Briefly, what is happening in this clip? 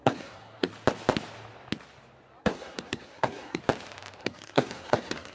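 A 192-shot Klasek firework compound cake firing.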